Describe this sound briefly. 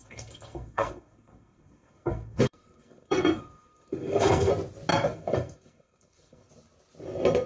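A metal utensil clattering and scraping against a steel cooking pot: a dozen or so separate knocks and short scrapes with pauses between them, some leaving a faint ring.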